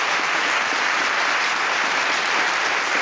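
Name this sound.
applause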